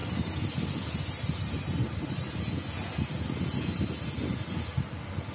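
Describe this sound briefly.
Steady hiss of background noise.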